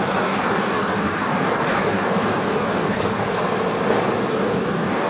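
Heavy six-wheel-drive off-road truck's engine running steadily.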